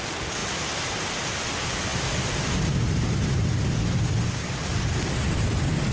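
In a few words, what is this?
thunderstorm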